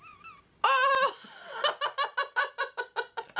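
A high, wavering whimper, then a woman's sharp cry of "Oh!" about half a second in as the peel-off mask tugs at her nose. A run of rapid laughter follows, about five bursts a second.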